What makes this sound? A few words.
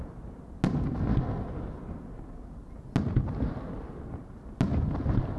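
fireworks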